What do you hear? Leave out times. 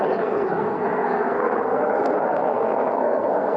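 Jet noise of a Mitsubishi F-2 fighter's single F110 turbofan as the jet climbs away from the runway.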